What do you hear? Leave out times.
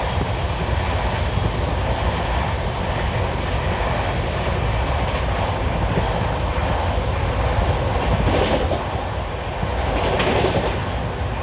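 Indian Railways passenger train running at speed, heard from on board: a steady rumble and rattle of wheels on the track.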